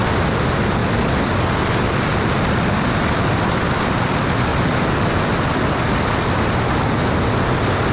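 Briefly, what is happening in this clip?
Steady in-flight noise of a Cessna 210 Turbo Centurion: rushing airflow over an externally mounted camera blended with the drone of the propeller and engine, unchanging throughout.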